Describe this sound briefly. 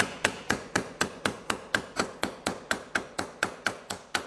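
Nylon mallet tapping a sheet-metal repair panel resting on a leather shot bag.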